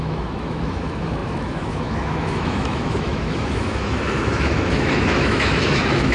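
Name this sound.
bus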